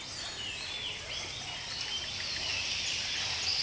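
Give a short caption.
Nature ambience soundtrack: scattered short bird chirps.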